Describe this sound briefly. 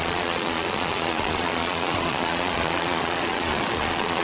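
The Aare river rushing through its narrow rock gorge.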